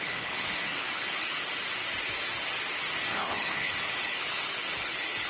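Dyson Airwrap hair styler running on its curling barrel, a steady rush of air with a thin high whine from its motor.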